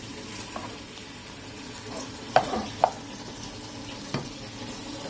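Noodles and shredded cabbage frying in a non-stick saucepan, a steady sizzle under the scraping and tossing of a plastic spatula. There are a few sharp knocks of the spatula against the pan, two close together near the middle and one later.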